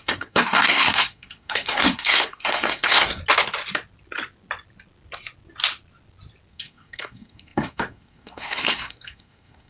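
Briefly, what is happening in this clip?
Packaging handled by hand during an unboxing: faint, irregular bursts of rustling and crinkling, with scattered clicks and taps of items against the box tray.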